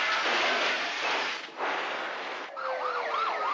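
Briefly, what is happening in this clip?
Loud rushing car noise, broken by sharp cuts a few times.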